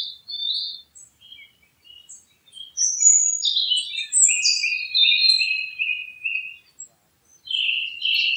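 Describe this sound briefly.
Songbirds chirping and singing in short overlapping phrases.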